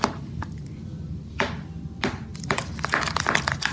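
Homemade shampoo-and-salt slime being stirred and worked, giving irregular sharp sticky clicks. They are sparse with a lull about a second in, then come quickly near the end.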